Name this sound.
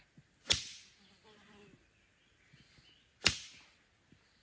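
sticks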